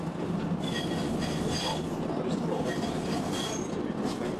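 Bombardier CR4000 tram running along curving track, heard from the driver's cab: a steady rumble of wheels on rail, with high-pitched wheel squeal on the curve that comes and goes between about a half and three and a half seconds in.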